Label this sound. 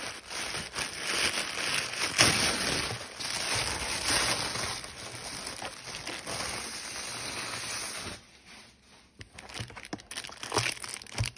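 packaging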